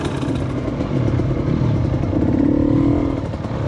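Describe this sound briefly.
Enduro dirt bike engines, the nearest being the helmet-camera rider's orange KTM, revving hard and repeatedly up and down in pitch while climbing a steep forest slope.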